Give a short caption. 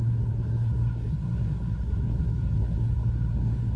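Steady low outdoor rumble of city background noise.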